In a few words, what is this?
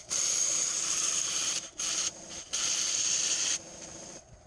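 power tool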